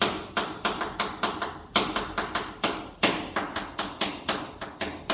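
Chalk tapping against a blackboard as characters are written stroke by stroke: a quick, uneven run of sharp taps, three or four a second.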